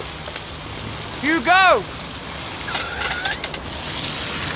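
Garden hose spraying a jet of water, a steady hiss that starts about four seconds in, just after a few sharp clicks. A second or two earlier, a short pitched call that rises and falls is the loudest sound.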